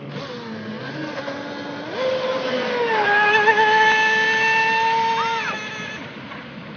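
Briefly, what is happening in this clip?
Homemade RC hydroplane's 3180 KV brushless motor and hard-shaft propeller whining at high throttle as the boat runs past.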